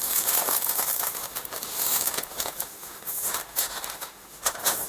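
Crinkling and rustling of a pack of parchment-paper hydro sheets being handled: a run of irregular crackles with a short lull about four seconds in.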